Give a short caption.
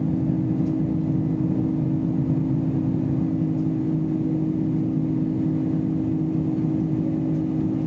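Steady in-flight cabin noise of a Boeing 747-400 airliner: a loud, even drone of engines and airflow with a constant low hum.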